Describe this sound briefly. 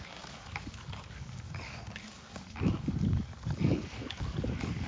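Ice skates scraping and gliding over lake ice, with scattered clicks and scrapes.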